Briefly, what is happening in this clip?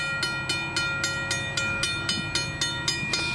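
Safetran crossing bell at a railroad grade crossing ringing steadily in quick, even strokes.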